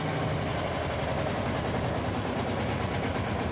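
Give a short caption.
Vintage diesel tractor engine idling steadily, freshly started after a decompression-lever start and smoking from its vertical exhaust stack.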